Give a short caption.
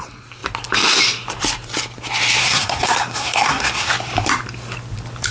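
Close-miked chewing and mouth smacking of someone eating Dairy Queen Blizzard ice cream, with small clicks of a spoon.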